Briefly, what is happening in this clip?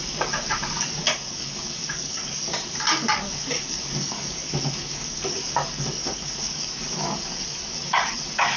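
Pork belly sizzling on a tabletop Korean barbecue grill pan, a steady hiss, with utensils clicking and clinking against the pan and bowls as food is served.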